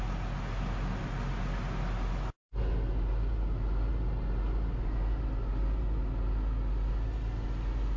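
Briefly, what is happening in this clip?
Steady diesel engine drone of a tractor and a forage harvester at work chopping corn silage, heard from inside a tractor cab.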